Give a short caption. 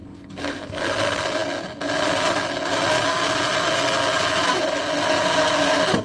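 Corded electric drill boring a hole into a charred wooden board.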